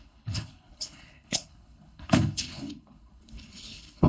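Handling noises of a metal slingshot band-tying jig and its rubber bands: a few light clicks and knocks, the loudest a little over two seconds in, and a brief rustle near the end.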